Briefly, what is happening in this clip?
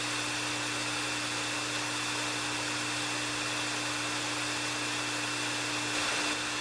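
Electric hair dryer running steadily.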